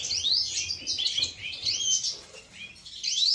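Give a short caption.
European goldfinches chirping and twittering: a steady run of short, high calls that glide quickly in pitch, a few louder bursts among them.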